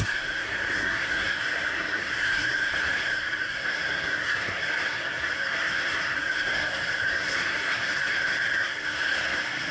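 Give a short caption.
Wind buffeting the microphone and water rushing past a windsurf board under sail, steady throughout.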